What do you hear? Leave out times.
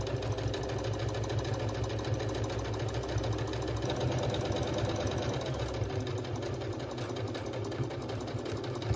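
Domestic electric sewing machine stitching jersey fabric at a steady speed, a rapid, even run of needle strokes.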